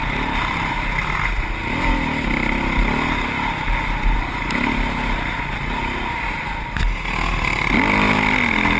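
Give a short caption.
Off-road motorcycle engine revving up and down over and over through gear changes and throttle blips, with a few sharp knocks from the rough trail.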